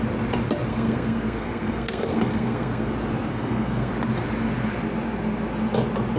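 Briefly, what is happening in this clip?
Metal clinks of a ladle and a stainless steel lid against a stainless pot of boiling soup on a gas stove, about half a dozen sharp clinks over a steady hum and hiss.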